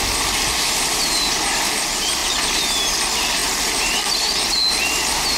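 Forest ambience: a steady, faint rushing background with birds giving several short, high chirps spread through it.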